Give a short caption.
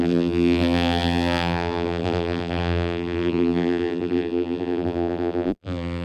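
Two-stroke enduro dirt bike engine being ridden hard, revving up and down over and over as the throttle is worked.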